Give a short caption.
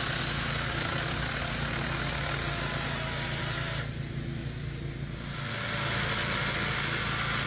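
Small cordless chainsaw running as it carves detail grooves into a cedar stump, its motor whining steadily.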